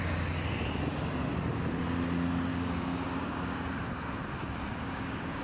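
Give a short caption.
Road traffic: cars and other vehicles driving past on a multi-lane road, steady tyre and engine noise.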